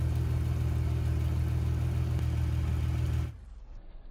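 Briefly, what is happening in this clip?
BMW E28's engine running loud and steady at a constant speed.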